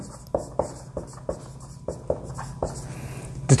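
Dry-erase marker writing on a whiteboard: a quick series of short strokes, several a second, as a word is written out. Speech begins near the end.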